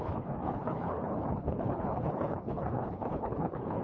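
Strong wind buffeting the microphone in a steady rumble, with the receding steam locomotive 46115 Scots Guardsman and its train working uphill into a head wind beneath it.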